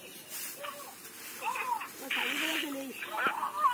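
Dry rice straw rustling as it is picked up and gathered into a bundle by hand, with a short hissing rustle about two seconds in. Voices are heard faintly in the background.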